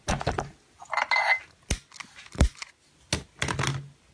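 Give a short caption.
Metal clinks and taps of a small spirit burner being handled and slid into the firebox of a Georges Carette vertical toy steam engine.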